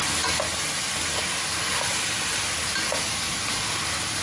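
Cut potatoes, carrots, celery and onion sizzling as they sauté in a stainless steel pot, stirred with a wooden spoon. The spoon knocks sharply against the pot twice about half a second in and twice again about three seconds in.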